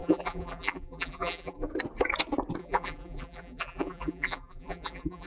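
A person chewing a bite of tender pork knuckle, with many quick, irregular clicks from the mouth.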